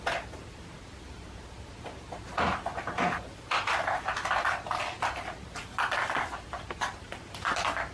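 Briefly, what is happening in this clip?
Hollow plastic Easter eggs clicking and clattering on a tile floor as cats bat them about.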